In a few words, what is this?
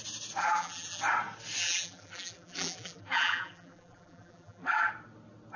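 dog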